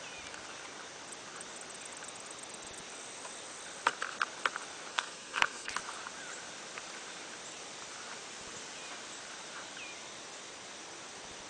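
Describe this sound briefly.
Garden insect chorus: a steady high-pitched drone with repeated bursts of rapid high ticking from singing insects.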